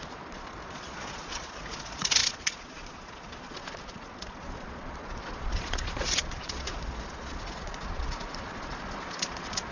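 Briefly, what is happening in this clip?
Steady hiss of light rain in the forest, broken by a handful of short, sharp clicks and knocks.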